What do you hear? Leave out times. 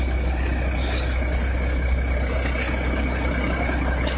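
Diesel engine of a Volvo logging truck running steadily as the loaded truck creeps down a dirt road.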